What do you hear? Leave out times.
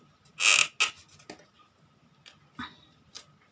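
Small wooden craft pieces being handled by hand.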